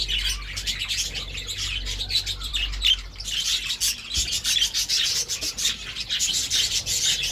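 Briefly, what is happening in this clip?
A flock of budgerigars chattering and warbling without a break.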